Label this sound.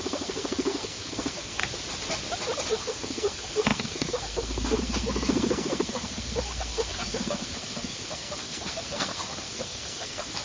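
guinea pig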